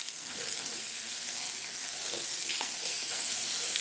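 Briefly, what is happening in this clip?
Green cowpeas (black-eyed peas) sizzling as they are sautéed in hot charque fat in a pot, stirred with a wooden spoon that clicks and scrapes against the pot.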